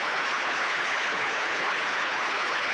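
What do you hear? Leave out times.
Studio audience applauding steadily, a dense even clapping without a break.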